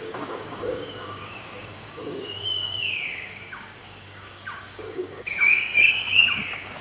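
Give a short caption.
Forest birds calling.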